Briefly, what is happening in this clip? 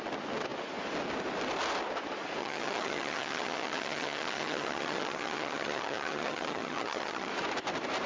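Loud, steady rushing roar of tsunami floodwater surging through a street, with no break or change in strength.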